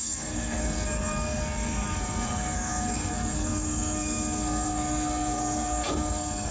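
Tugboat machinery droning steadily with several fixed hum tones. There is a brief high hiss at the start and a click about six seconds in.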